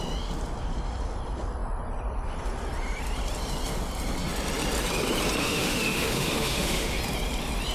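Losi Hammer Rey RC truck's electric motor and drivetrain whining as it drives, the pitch rising and falling with the throttle and loudest a few seconds before the end, over a steady low rumble.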